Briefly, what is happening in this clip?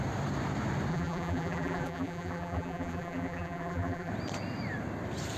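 Distant motor traffic.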